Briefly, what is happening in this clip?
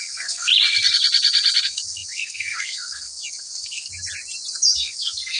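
Lories chirping and squawking, with short calls scattered throughout.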